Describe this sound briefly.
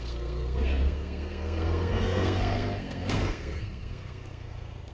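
Honda Trail 125's single-cylinder four-stroke engine revving up and easing off again and again as the bike slides around on snowy grass, with a few sharp knocks in between.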